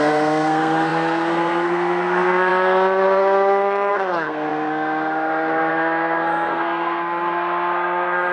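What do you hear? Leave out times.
Kawasaki Z1's air-cooled inline-four running through a PAMS 4-into-1 collector exhaust.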